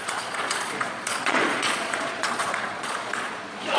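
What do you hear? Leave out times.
Table tennis rally: the ball clicks sharply off the bats and table, stroke after stroke.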